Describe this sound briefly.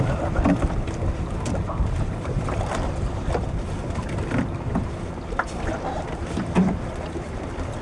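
Wind buffeting the microphone and sea water lapping against a small open fishing skiff, with scattered light knocks as the crew handle their lines.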